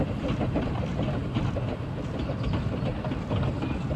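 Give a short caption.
Bagnall-built narrow-gauge steam train running along two-foot gauge track: a steady rumble and rattle of the locomotive and coaches, with the wheels clicking over the rail joints.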